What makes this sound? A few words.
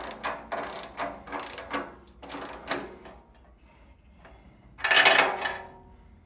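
ratchet wrench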